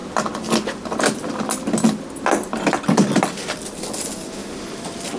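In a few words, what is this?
keys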